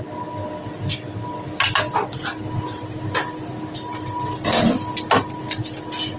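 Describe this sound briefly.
Scattered short knocks, clicks and rustles of food handling, meat slices and a tray being moved about on a stainless steel counter, over a steady electrical hum of kitchen equipment.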